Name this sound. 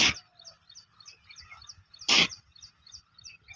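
goat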